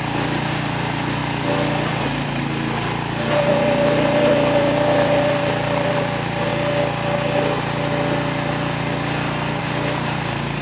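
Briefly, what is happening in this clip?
Engine of a compact stand-on wheeled skid steer loader running steadily while it drives and works its bucket.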